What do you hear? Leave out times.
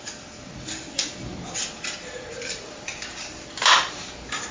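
Scattered light plastic clicks and knocks as the folding arms of an SJRC F11S drone are swung closed by hand.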